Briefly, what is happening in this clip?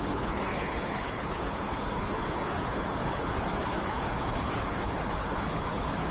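Jet engine noise from a Singapore Airlines Airbus A380 taxiing on its four Rolls-Royce Trent 900 engines at low thrust: a steady, dense rush with no sharp events.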